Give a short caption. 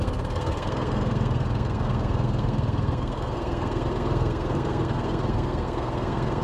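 An engine idles steadily.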